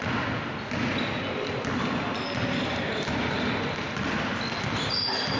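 A basketball being dribbled on a gym's wooden floor: a series of sharp, irregular bounces with players' footsteps, all echoing in the hall, and some voices underneath.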